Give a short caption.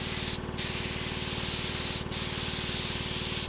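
Compressed-air siphon-feed spray gun spraying epoxy paint: a loud, steady hiss of atomising air.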